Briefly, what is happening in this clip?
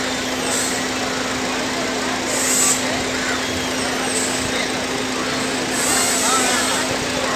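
Busy street ambience: people talking around a gateway mixed with passing traffic.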